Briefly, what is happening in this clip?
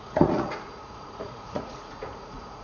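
Kitchen knife cutting raw crayfish meat on a plastic cutting board: a few light, scattered knocks of the blade against the board.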